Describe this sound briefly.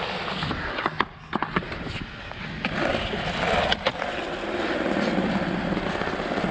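Skateboard wheels rolling on concrete, broken by sharp clacks and knocks of the board on tricks, landings and a fall.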